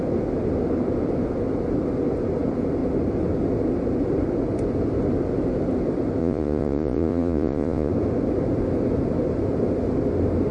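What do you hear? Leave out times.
Automated car wash air dryers blowing steadily, heard from inside the car's cabin as an even, unbroken noise.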